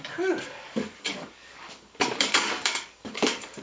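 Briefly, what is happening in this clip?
A heavy concrete countertop slab scraping and knocking as it is slid and shifted across an OSB board on the floor, in irregular bursts of scrapes and clunks with quieter gaps.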